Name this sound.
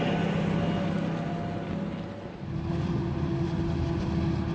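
forage harvester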